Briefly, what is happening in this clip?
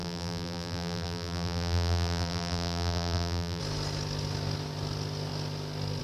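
Hot air rework station blowing onto a phone circuit board.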